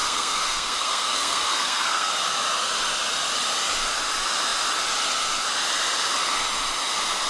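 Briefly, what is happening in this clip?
Handheld hair dryer running steadily, blowing air over wet watercolour paper to dry it.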